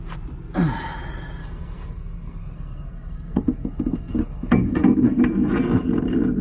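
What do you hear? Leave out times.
Golf cart rear axle shaft being pushed by hand into its axle housing: a run of clicks.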